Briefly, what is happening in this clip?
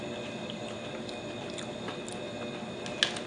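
Steady low room hum.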